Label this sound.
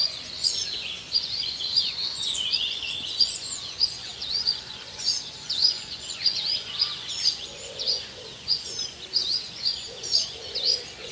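bird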